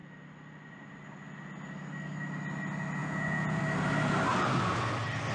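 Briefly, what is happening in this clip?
Class 68 diesel locomotive hauling a rake of Mk3 coaches, approaching under power with a steady engine thrash that grows louder, described as a lot of noise and massive thrashing.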